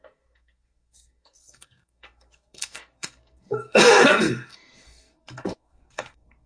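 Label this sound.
cough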